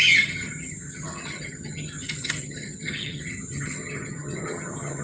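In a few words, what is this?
zebra finch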